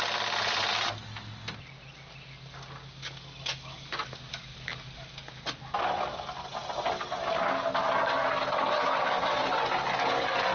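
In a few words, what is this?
impact driver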